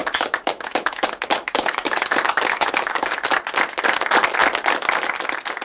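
Applause: many hands clapping in a dense, irregular patter that cuts off suddenly near the end.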